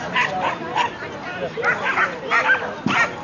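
Dog barking and yipping in quick succession, short high calls one after another, with one sharp knock a little after two and a half seconds in.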